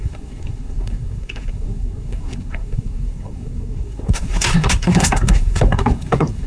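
Metal fishing tackle clinking and rattling, with knocks in the hull of a small boat as the rig is handled. The knocks come thickest and loudest in a flurry about two-thirds of the way through, over a steady low rumble.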